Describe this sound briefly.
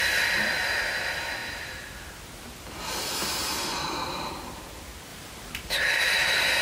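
A woman's deep, slow yoga breathing close to the microphone.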